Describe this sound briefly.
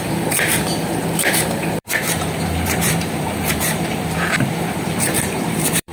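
A kitchen knife slicing onion and tomato on a plastic cutting board.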